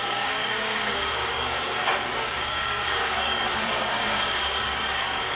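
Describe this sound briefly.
E-flite SR120 micro electric RC helicopter flying: a steady, high-pitched whine of its electric motors and rotor blades, with tones that waver as the rotor and tail rotor speeds change.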